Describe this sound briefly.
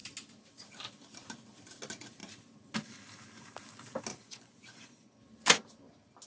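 Metal spatula scraping and tapping in a nonstick frying pan as a thin pancake is lifted and turned out, a run of small clicks and scrapes.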